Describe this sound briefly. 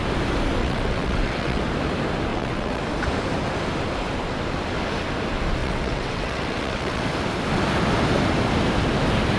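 Ocean waves breaking and washing onto a sandy beach in a continuous surf wash that swells and eases.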